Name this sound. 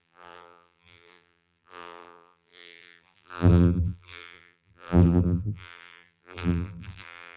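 breathing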